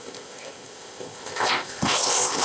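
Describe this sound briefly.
Hands rummaging through a box of starch packing peanuts and handling crinkly brown paper product bags and paper. The rustling and crinkling comes in irregular bursts with short quieter pauses.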